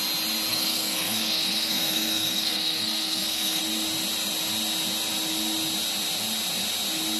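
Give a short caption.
Shapeoko CNC router's spindle running with a steady high whine while its bit cuts a truss rod slot in a wooden guitar neck.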